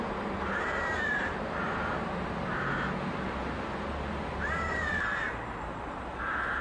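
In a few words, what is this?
crow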